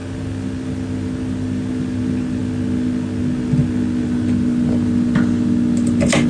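Low, steady multi-tone mains hum from a vintage Astor T25X television running on reduced mains voltage during its first power-up, growing slowly louder as the supply is turned up. A single sharp click about six seconds in.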